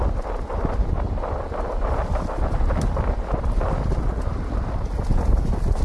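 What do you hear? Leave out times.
Wind buffeting the camera microphone during a fast e-mountain bike ride, over the steady rumble of knobby tyres on a dirt and gravel road. It runs without a break and is loud.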